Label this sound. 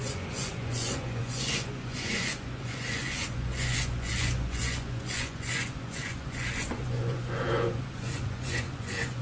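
safety razor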